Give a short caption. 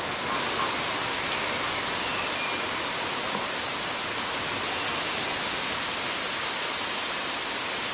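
A steady rushing outdoor background noise.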